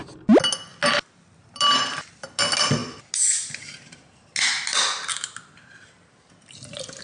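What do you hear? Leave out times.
A drink being made in a glass cup. A run of sharp clinks and knocks comes first.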